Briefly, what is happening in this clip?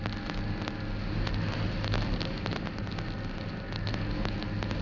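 Snowmobile engine running steadily while under way, with frequent clicks and rattles over it.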